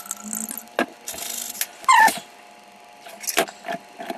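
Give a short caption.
Handling noises on a workbench: a painted clock dial shifted and turned on a cutting mat.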